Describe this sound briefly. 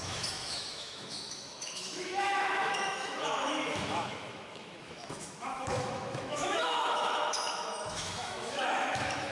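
Basketball dribbling and bouncing on a hardwood gym floor during a game, the impacts echoing in a large hall, with players' voices shouting and calling out over it at intervals.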